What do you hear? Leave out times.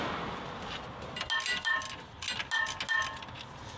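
Two spanners working a seized 24 mm panhard arm nut and bolt loose.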